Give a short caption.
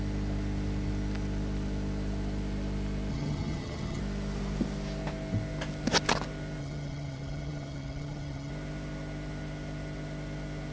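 Steady electric hum of an aquarium pump, several even tones over a faint hiss.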